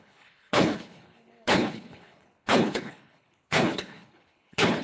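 Rifle shots fired in steady succession, about one a second, five in all. Each is a sharp report followed by a trailing echo.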